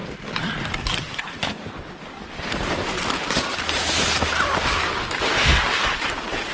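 Wind gusting over the camera microphone on an exposed snow slope, building to a stronger gust from about two seconds in to near the end.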